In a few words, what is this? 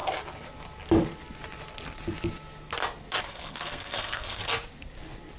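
cling film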